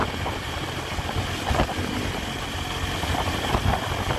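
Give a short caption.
Honda Tiger's 200 cc single-cylinder four-stroke engine running steadily while the motorcycle cruises along a road, heard from the rider's position.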